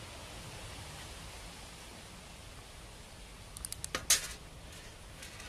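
Metal handling noise over a steady hiss: a quick run of sharp metallic clicks about three and a half seconds in, ending in one loud clank, then a few lighter taps, as an overhead fishing reel is handled over a steel tray.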